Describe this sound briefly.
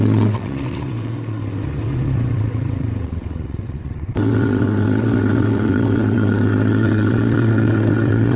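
ATV engine running under throttle.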